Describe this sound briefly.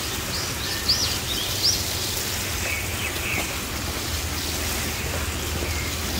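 Soft, steady hiss of water spraying from a hose watering wand onto trays of hydrangea cuttings.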